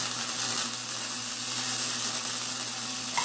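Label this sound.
welder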